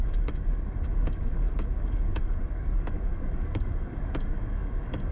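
Inside a pickup truck's cabin as it rolls slowly over snow: a steady low rumble of engine and tyres, with scattered sharp clicks about twice a second.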